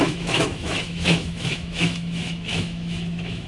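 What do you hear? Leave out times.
PDQ ProTouch Tandem automatic car wash spraying water onto the car, heard from inside the cabin. A rushing spray builds.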